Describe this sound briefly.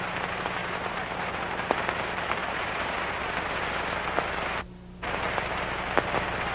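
Hiss and scattered faint crackles of an old optical film soundtrack over a steady low mains hum.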